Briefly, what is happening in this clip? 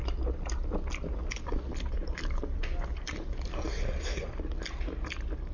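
Close-miked eating: chewing and biting with many short wet clicks and crunches as braised food is pulled apart by hand and eaten. A steady low hum lies underneath.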